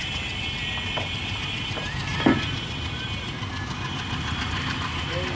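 Diesel-hauled passenger train receding down the track, a steady low rumble. There is one sharp knock about two and a half seconds in.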